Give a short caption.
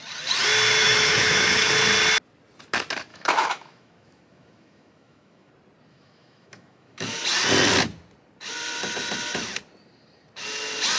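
Cordless drill driving screws into PVC pipe fittings in several runs.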